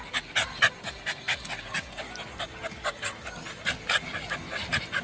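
Dog panting hard with its mouth open, quick even breaths about three a second: he is tired out after a long play session.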